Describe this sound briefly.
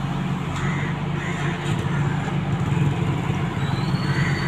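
JCB 3DX backhoe loader's diesel engine running steadily under load as its backhoe arm digs and dumps earth into a tipper truck.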